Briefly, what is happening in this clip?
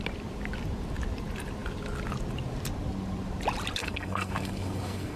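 A knife scraping and cutting through a freshly caught fish as it is gutted and cleaned on a rock, with many short clicks, scrapes and crunches.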